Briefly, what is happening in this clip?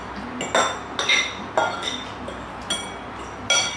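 Metal fork clinking against a ceramic bowl while stirring and scooping noodles: about six sharp, ringing clinks.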